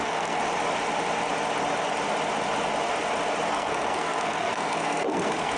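Jeep Commander's 5.7 Hemi V8 idling steadily, running evenly with its number 7 fuel injector firing again after being disabled for a misfire. A single sharp click about five seconds in.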